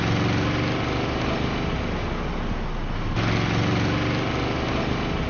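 Motor vehicle engines running at low speed close by, a steady engine drone with a different engine taking over about three seconds in.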